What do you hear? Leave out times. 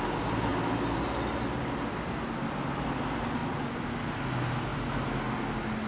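Small Honda Monkey motorcycle engine running at idle, steady and uneven.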